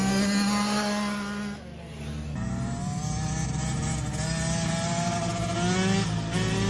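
Small children's motocross bike engines buzzing and revving up and down as they ride the dirt track, more than one bike at a time. The sound jumps about two and a half seconds in, at a cut between shots.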